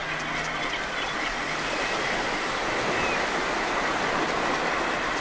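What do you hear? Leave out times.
Steady underwater rushing noise picked up by a dive camera on a coral reef, even in level throughout.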